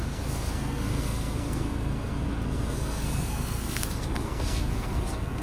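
A van's engine and road noise heard from inside the cab while driving, a steady low rumble that cuts off just before the end.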